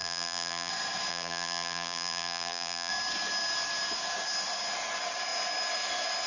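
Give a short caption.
GX-E-CS2 portable 12-volt high-pressure air compressor running steadily, a motor-and-fan whine over a hiss, pumping air into a PCP tank.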